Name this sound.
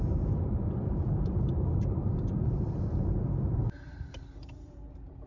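car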